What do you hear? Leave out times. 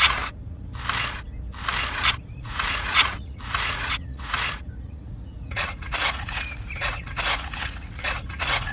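A miniature metal shovel scraping and digging into a hard, crumbly dirt surface.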